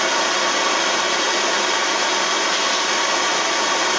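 Brass Primus paraffin pressure stove with a roarer burner, burning at full pressure: a steady, even rushing noise from the vaporised paraffin jet and flame. The stove is fully preheated and running properly.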